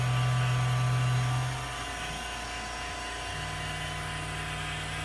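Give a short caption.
PM-25MV CNC milling machine's end mill cutting aluminum at 13 inches a minute: a steady machining drone with air-blast hiss, cutting well.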